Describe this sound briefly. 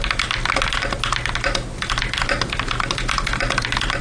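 Continuous typing on a KBDfans KBD67 MK II mechanical keyboard with lubed Durock POM linear switches on an FR4 plate and GMK keycaps.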